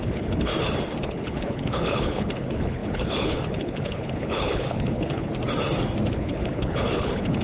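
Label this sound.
breathing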